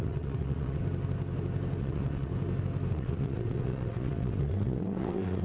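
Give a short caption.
A 1997 Ford F-150's 4.6-litre V8 idling through a 3-inch Flowmaster three-chamber exhaust.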